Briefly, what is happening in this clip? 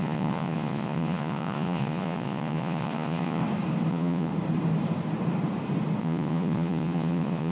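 Running noise of an N700A Shinkansen heard inside a passenger car: a steady rumble with a low hum.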